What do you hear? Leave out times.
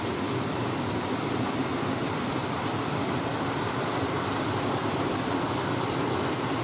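Loaded open coal wagons of a freight train rolling past on the rails: a steady rumble of wheels on track, with some rail clatter.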